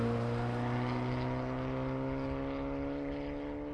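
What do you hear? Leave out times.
Suzuki Swift Sport ZC33S 1.4-litre turbo four-cylinder accelerating hard through the gears with the Max Racing exhaust valve open.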